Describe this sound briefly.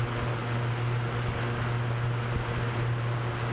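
Drone propellers humming at a steady low pitch, with a few fainter higher tones, over a constant rush of wind.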